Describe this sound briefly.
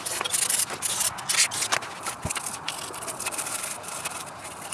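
Gloved hand scrubbing a metal IMRC intake runner plate with a rag on cardboard.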